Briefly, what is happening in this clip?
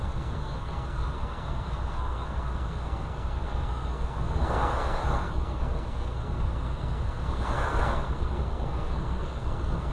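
Steady low road and engine rumble heard inside a vehicle driving on a rain-wet highway, with the hiss of tyres on the wet road.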